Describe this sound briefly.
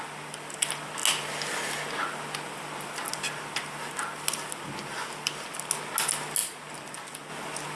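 Plastic Super Floppy Cube puzzle being turned rapidly by hand: irregular light clicks and clacks as its layers are twisted.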